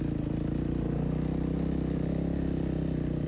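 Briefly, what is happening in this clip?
A motor vehicle engine running steadily.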